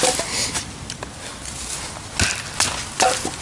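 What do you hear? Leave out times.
Batoning: a wooden stick strikes the spine of a TBS full-tang bushcraft knife, driving it down through a small log to split it. A dozen or so sharp wooden knocks come at uneven intervals, some in quick runs of two or three, with the dry crack of the wood splitting.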